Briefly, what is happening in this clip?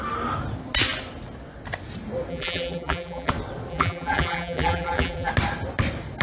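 Hammer blows on wood: a couple of single knocks.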